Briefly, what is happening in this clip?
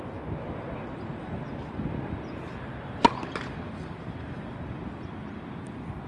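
A tennis racket strikes the ball on a serve.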